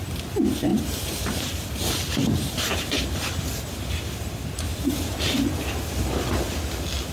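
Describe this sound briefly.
Scattered soft rustles and light clicks of a lead rope and harness fittings being handled as the rope is threaded through a miniature horse's driving harness.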